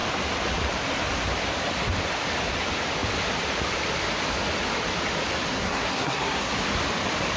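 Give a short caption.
Shallow stream running over rocks, a steady wash of water.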